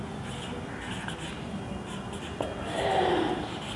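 Marker pen writing on a whiteboard: quiet scratchy strokes, with a brief click a little past halfway and slightly louder strokes just after.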